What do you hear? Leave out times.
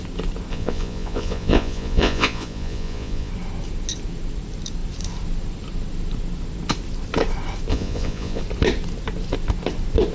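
Hand screwdriver driving screws into the plastic casing of a patient-simulator mannequin's arm: irregular small clicks and scraping, with a handful of sharper clicks spread throughout.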